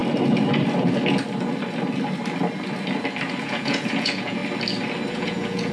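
Rain on a car's windshield and roof: a steady wash of water with scattered small taps.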